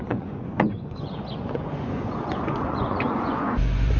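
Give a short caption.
Car doors clunking open and shut.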